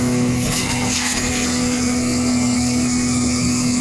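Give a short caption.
Rear-loading garbage truck running with a steady low drone.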